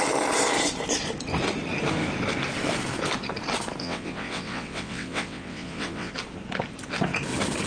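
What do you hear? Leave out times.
A person slurping up a mouthful of jjamppong noodles.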